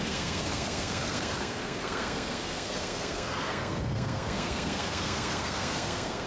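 A steady rushing noise that swells twice, each swell opening with a low thud.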